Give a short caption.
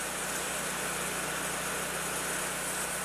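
Wood-Mizer LT40 hydraulic sawmill's engine running steadily with a steady whine while its hydraulics turn the log over on the mill.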